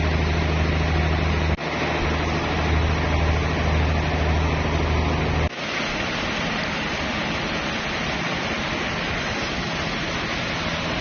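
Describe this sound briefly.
Band sawmill machinery running steadily with a constant hum and hiss.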